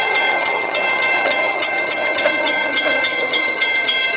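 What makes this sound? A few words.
crossing bell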